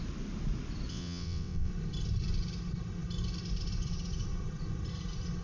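Wind rumbling and gusting on the microphone, with faint high-pitched chirps recurring every second or so in the background.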